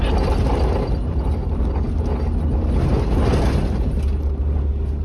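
Four-wheel-drive vehicle driving along a rough dirt track, heard from inside the cabin: loud, steady engine and road noise with a heavy low rumble.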